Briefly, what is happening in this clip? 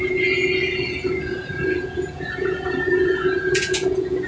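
Combine harvester running, heard from inside its cab: a steady drone with high squealing tones that shift in pitch, and scattered clicks and rattles.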